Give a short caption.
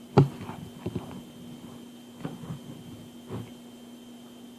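Thick, gel-like melted-soap paste being squeezed and mushed by hand, giving irregular wet squelches and clicks.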